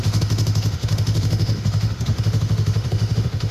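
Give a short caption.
2014 Polaris RZR XP 1000's 999 cc parallel-twin engine idling steadily.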